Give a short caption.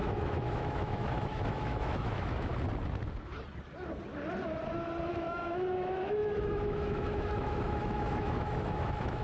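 Brushless electric motor of a Zelos 48 RC catamaran converted to 10S, running at speed with a steady whine over the rush of water along the hull. The whine shifts pitch in steps as the throttle changes.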